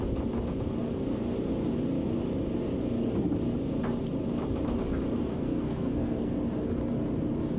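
A boat's engine running steadily, an even drone that holds one pitch with no revving.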